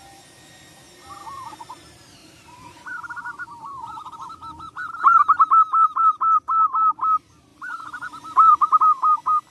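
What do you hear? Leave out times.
Zebra dove (perkutut) cooing: repeated phrases of rapid, staccato pulsed coos with short pauses between them.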